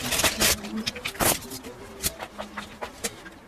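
Scattered light clicks and taps from hands handling tools and a circuit board on a rubber bench mat, with one sharper click about one and a half seconds in.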